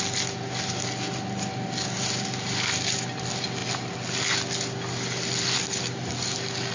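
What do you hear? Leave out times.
A hand squeezing and mixing coarse, wet ground chana dal batter with chopped onions in a glass bowl: irregular soft squishing and crunching.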